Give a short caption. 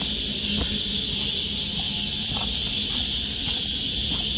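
Steady, high-pitched insect chorus hissing without a break, with light, irregular footsteps crunching on the dry leaf-littered trail.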